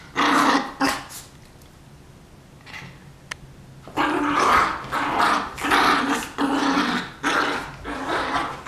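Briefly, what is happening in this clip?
Two small poodles play-fighting, growling and barking at each other in quick repeated bursts.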